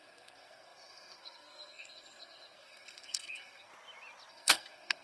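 Compound bow shot: one sharp snap of the released string about three-quarters of the way in, then a fainter knock about half a second later. Birds chirp throughout.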